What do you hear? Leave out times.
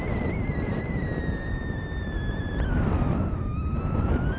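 Airflow buffeting the microphone of a paraglider pilot's camera in flight.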